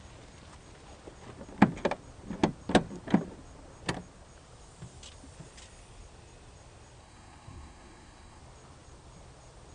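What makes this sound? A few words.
car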